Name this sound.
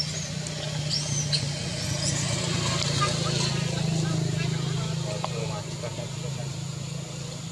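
engine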